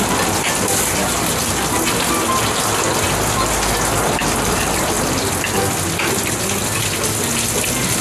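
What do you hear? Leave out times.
Steady sizzling of pork belly and kimchi frying on a foil-lined tabletop griddle, with a few sharp clicks of chopsticks against the dishes.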